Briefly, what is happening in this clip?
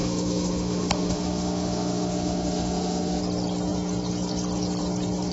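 Water bubbling and trickling from the sponge filters in small planted tubs, over a steady low hum.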